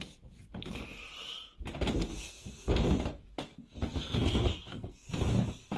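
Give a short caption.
Footsteps going down carpeted stairs: a run of irregular dull thumps, mixed with rustling handling noise close to the microphone.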